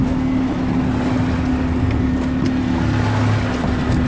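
Boat engine running steadily, a constant hum with a low rumble under it. A few sharp clicks come over it in the second half as the wire crab pot is handled on deck.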